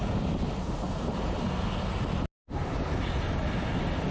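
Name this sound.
wind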